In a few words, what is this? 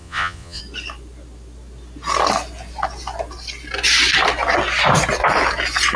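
book pages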